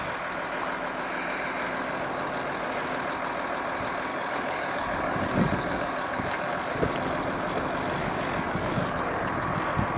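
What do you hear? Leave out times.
Steady drone of a nearby motor vehicle's engine.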